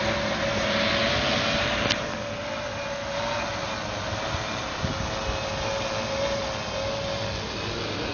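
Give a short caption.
Hexacopter drone's electric motors and propellers humming steadily as it comes down to land.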